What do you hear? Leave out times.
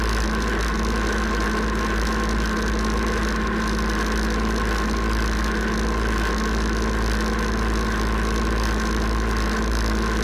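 Kubota diesel tractor engine running steadily at an even speed while towing a chain harrow, picked up close by a camera mounted on the tractor.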